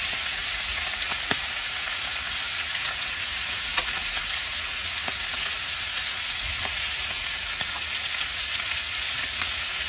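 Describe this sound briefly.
Beef steaks searing in hot fat in a cast-iron skillet over charcoal.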